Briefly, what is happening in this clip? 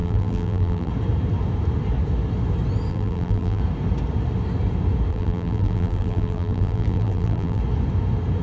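Steady low roar inside the cabin of an Airbus A319 in flight, jet engine and airflow noise heard from a window seat.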